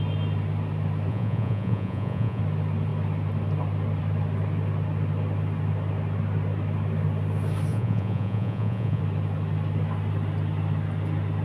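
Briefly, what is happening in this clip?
Sewing machine stitching a quilt cover, giving a steady low hum with a few faint clicks.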